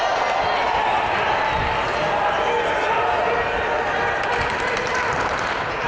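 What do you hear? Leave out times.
Crowd noise in a wrestling gym: steady background chatter with scattered shouting voices and faint thumps from wrestlers scrambling on the mat.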